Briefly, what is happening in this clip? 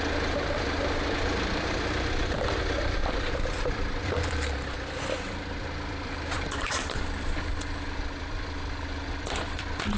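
A car engine running slowly as the tyre rolls over plastic bowls and toys, with plastic cracking and snapping several times under the weight.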